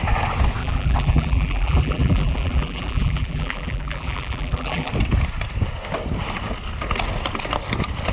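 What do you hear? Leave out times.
Mountain bike descending a dusty dirt trail at speed: wind buffeting the microphone and tyres rumbling over dirt and stones, with frequent clicks and rattles from the bike.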